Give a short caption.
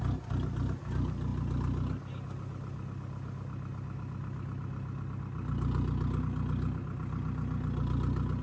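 A vehicle's engine running steadily with a low, even throb.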